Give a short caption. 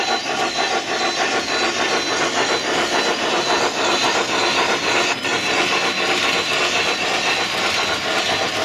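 Model trains running on the layout.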